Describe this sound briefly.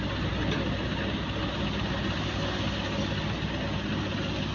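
Hyundai wheeled excavator's diesel engine running steadily as the machine digs sand and swings to dump it into a trolley.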